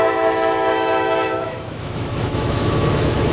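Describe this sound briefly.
BNSF freight train passing with its locomotive's air horn blowing: several long blasts and a run of short ones over the rumble and wheel clatter of the train.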